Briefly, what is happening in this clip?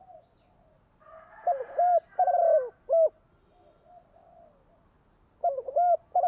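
Female spotted dove cooing.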